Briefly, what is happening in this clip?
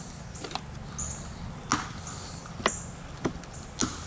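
Plastic airbox lid on a Honda Rancher ATV being pressed and snapped into place.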